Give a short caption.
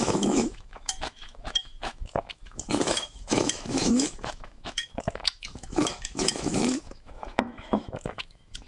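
Close-up noodle slurping.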